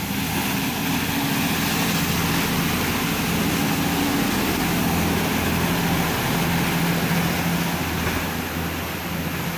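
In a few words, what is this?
boat engine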